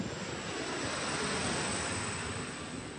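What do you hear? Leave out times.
NSW TrainLink Endeavour diesel railcar running past along the platform.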